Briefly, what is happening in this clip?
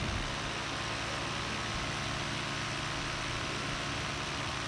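A paramotor's engine and propeller running steadily in flight.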